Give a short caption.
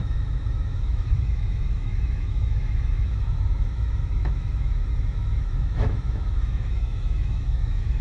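A steady low rumble.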